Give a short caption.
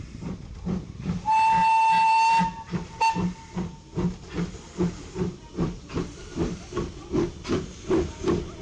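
Steam locomotive pulling away.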